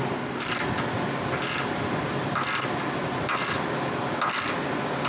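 Hand ratchet clicking in short bursts about once a second, six strokes starting about half a second in. It is tightening a bolt through a stack of spacer nuts to draw up and set a rivet nut in the truck's frame.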